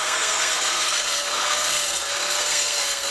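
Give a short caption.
Corded angle grinder with a cutting disc running continuously as it cuts grooves into red clay bricks: a steady motor whine that wavers slightly in pitch as the load changes, over gritty cutting noise.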